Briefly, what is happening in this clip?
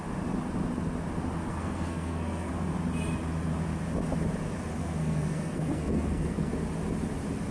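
Motor vehicle engine running as a steady low hum.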